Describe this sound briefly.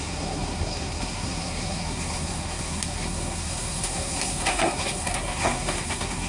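Diesel engine of a JCB tracked excavator running steadily while it digs, with a few sharp knocks scattered through.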